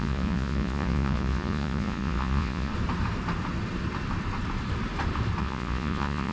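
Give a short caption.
Model railway train running on the layout: a steady low motor hum and wheel rumble with faint clicks over the rail joints.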